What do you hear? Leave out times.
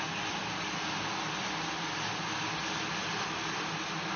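Steady mechanical noise of machine-shop equipment running, with a low hum underneath, from another machine cutting in the background.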